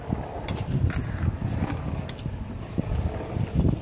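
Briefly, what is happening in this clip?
Skateboard wheels rolling on a concrete bowl: a steady low rumble, broken by a few sharp clacks.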